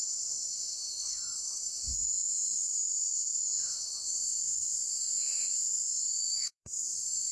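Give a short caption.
Night chorus of crickets and other insects: a dense, steady, high-pitched trilling.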